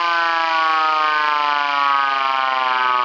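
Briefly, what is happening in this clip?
Helin VS1 electric motor siren wailing.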